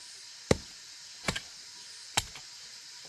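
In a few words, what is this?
knocking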